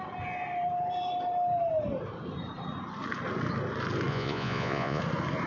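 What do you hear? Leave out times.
Street sound.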